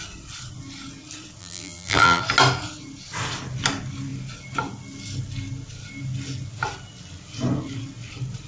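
A slotted spatula stirring and scraping crushed motichoor laddu crumbs in ghee in a nonstick frying pan, in a run of short strokes with two louder knocks against the pan about two to two and a half seconds in. A faint sizzle of ghee on a low flame runs under it.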